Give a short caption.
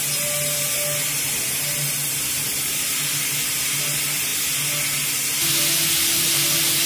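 GT-86V vertical machining center rough-milling a metal block with a cycloidal (trochoidal) toolpath.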